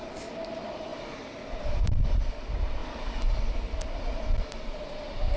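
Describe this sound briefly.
Sydney Trains V-set double-deck electric intercity train passing through the platform without stopping.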